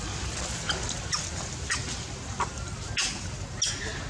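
Five short, sharp animal calls, spaced out, the loudest about three seconds in, over a steady low background rumble.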